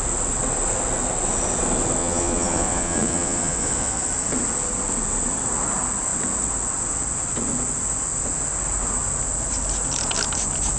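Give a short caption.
Insects droning steadily at a high pitch.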